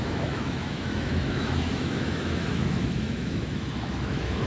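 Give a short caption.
Steady street traffic: motorcycle, scooter and auto-rickshaw engines running past in a constant low drone.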